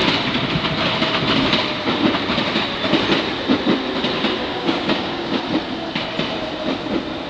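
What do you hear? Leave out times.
Meitetsu electric train running over the tracks.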